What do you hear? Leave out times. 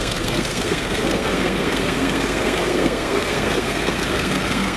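BR Class 33 diesel locomotive 33063, with its Sulzer eight-cylinder engine, hauling a train past at speed.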